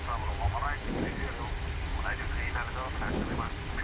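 Steady low hum of an Airbus A340-300 flight deck while engine one is being started, with a faint voice speaking twice over it.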